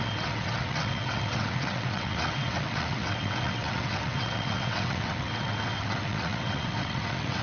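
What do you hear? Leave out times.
Engine of a tracked core-drilling rig running steadily.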